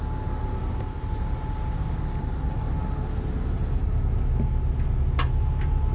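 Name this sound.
tow truck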